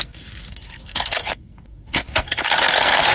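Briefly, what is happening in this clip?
Close-up eating and food-handling sounds: repeated bursts of crackling and scraping from food and paper wrapping.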